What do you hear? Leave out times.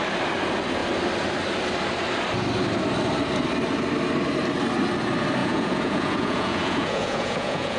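A steady, loud roar of a gas stove burner under a wok, with food frying.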